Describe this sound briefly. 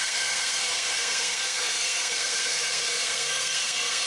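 Milwaukee Sawzall reciprocating saw with a Torch Nitrus Carbide blade cutting through quarter-inch-thick steel pipe. The motor runs at a steady speed with the blade rasping against the metal, a continuous whine that holds even throughout.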